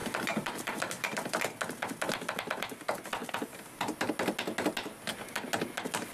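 Fingers typing on the keys of a Texas Instruments TI-99/4A computer keyboard: an uneven, quick run of key clicks, several a second.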